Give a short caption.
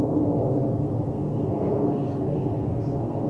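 Jet airliner passing overhead: a steady low engine drone with no sudden changes.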